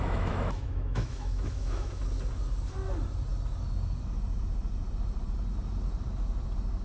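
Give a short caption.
A semi truck's diesel engine idling with a steady low hum.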